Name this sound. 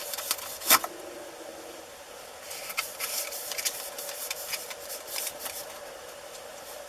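knife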